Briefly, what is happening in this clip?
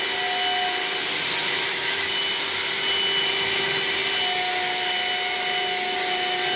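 Two-head CNC stone router engraving marble: the spindle motors whine steadily over the hiss and scraping of the bits cutting into the stone.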